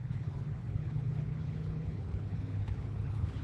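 Steady low rumble of motor traffic, with faint voices.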